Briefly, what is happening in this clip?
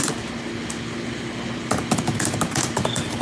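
Typing on a keyboard: irregular runs of light key clicks in two spells.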